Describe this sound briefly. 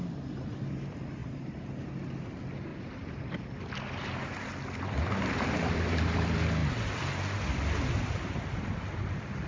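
Supercharged 2006 Sea-Doo GTX personal watercraft running at speed.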